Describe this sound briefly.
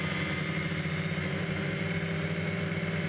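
DJI Phantom quadcopter's motors and propellers buzzing steadily in flight, picked up by the camera mounted on the drone: several steady tones that waver slightly in pitch over a rushing hiss.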